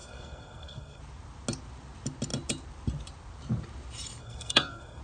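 Scattered light metallic clicks and clinks of steel calipers being handled and set against the aluminium supercharger housing to measure how deep the needle bearing sits. The sharpest click comes near the end, just after a brief rustle.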